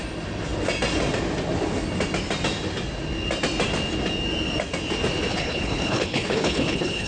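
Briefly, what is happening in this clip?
Canadian Pacific grain train of covered hopper cars rolling steadily past, its steel wheels clicking over the rail joints.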